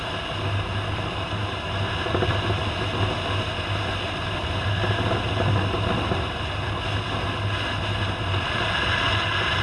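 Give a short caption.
Toyota Land Cruiser driving, its engine a steady low hum under continuous road and wind noise.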